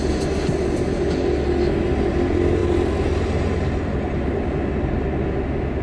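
Steady engine and road rumble of a moving car, heard from inside the cabin.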